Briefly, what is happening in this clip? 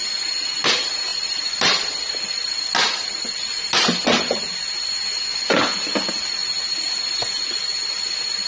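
A blade chopping into wood: about a dozen sharp, irregular knocks in two loose clusters, the work of splitting out dry inner wood for fire tinder.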